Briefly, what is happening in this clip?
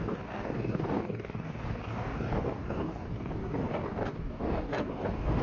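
Mil Mi-24 helicopter's twin turboshaft engines and five-blade main rotor running loud and steady at takeoff power as it lifts off, passes low and climbs away overhead.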